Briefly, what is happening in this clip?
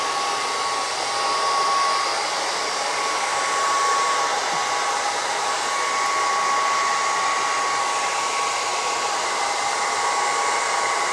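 Handheld hair dryer blowing steadily with a constant whine, aimed at window film to soften its adhesive so it peels off the glass.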